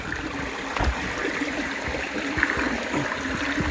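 Shallow creek water running and trickling over stones, with a few dull knocks.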